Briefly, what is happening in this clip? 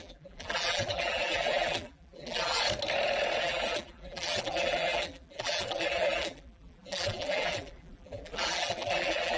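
Rotary telephone dial being pulled round and let go again and again.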